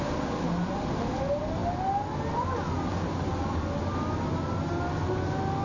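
Mercedes-Benz O405 bus's diesel engine pulling under load, with a steady low drone and a whine from the driveline that rises slowly in pitch as the bus gathers speed. The whine drops and climbs again about two and a half seconds in.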